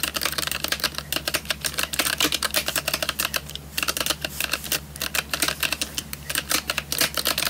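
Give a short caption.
Fast, continuous typing on the Akko Sakura Jelly 3087 tenkeyless mechanical keyboard, a dense clatter of keystrokes with a few brief pauses.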